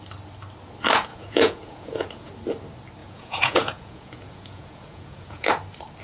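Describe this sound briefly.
Coloured chalk being bitten and chewed close to the microphone.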